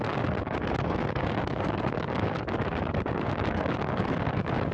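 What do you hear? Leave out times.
Steady wind rushing and buffeting over the microphone of a 360 camera mounted on the outside of a moving car, with road noise underneath.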